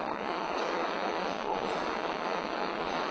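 Steady hissing room noise with no distinct events. A single soft spoken word comes about halfway through.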